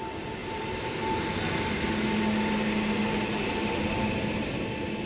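A WAP7 electric locomotive and its passenger coaches passing close on the next track: a steady rush of wheels on rail with a steady whine from the locomotive, growing louder to a peak about halfway through and then easing a little.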